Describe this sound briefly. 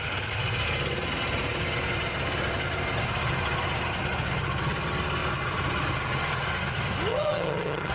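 Small motorboat's engine running steadily while the boat is under way, with the rush of water and wind over it.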